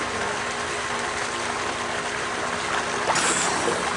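Swimming pool water moving steadily around a camera held at the water's surface, with a short splash near the end as a swimmer breaks the surface.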